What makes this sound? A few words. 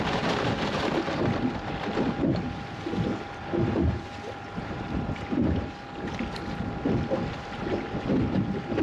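boat hull waves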